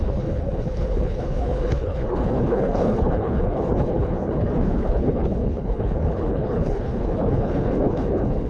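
Norokko sightseeing train running steadily, heard from inside its passenger car: a continuous rumble of wheels on rails with a few faint ticks.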